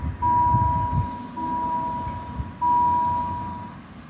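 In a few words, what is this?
level-crossing bell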